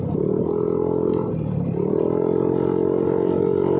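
Yamaha NMAX 155 scooter engine pulling under throttle while riding, its pitch climbing shortly after the start and again about two seconds in, then holding steady.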